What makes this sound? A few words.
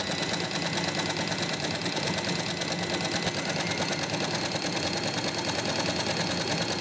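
sewing machine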